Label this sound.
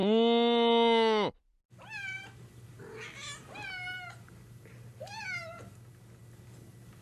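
farm animals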